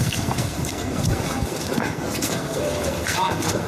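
Boots of a group of recruits walking on hard ground: irregular footsteps, with voices in the background.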